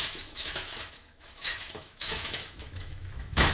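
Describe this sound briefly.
Metal kitchen knives and cutlery clattering in a run of short bursts as someone rummages for a serrated knife.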